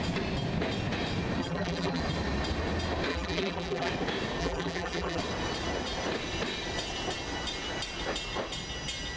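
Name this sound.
freight train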